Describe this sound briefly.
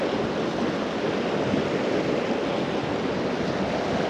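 Steady rushing of flowing water: an even, unbroken noise that holds the same level throughout.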